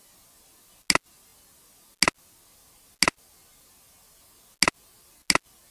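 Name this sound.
computer mouse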